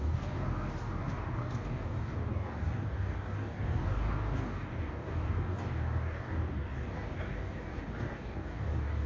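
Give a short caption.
Steady low rumble of machinery in a working industrial hall.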